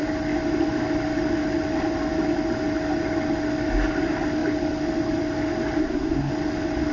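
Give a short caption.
Steady underwater hum and hiss of a swimming pool, heard through an action camera's waterproof case, with a constant low tone running throughout.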